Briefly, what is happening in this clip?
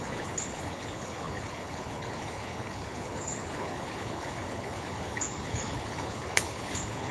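Steady rush of a small woodland stream, with faint high chirps here and there and a couple of sharp clicks.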